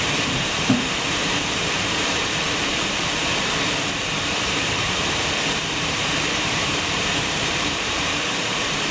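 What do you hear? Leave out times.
A steady, loud hiss with a few faint knocks.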